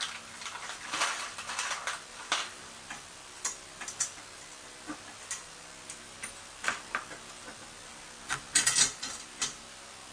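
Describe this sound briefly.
Irregular small metallic clicks, clinks and handling noise as washers and nuts are fitted onto the threaded rods of an HHO generator's metal plate stack.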